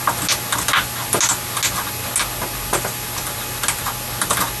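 Light, irregular clicks and taps of hands working an RC model airplane's elevator linkage and servo horn, coming less often toward the end.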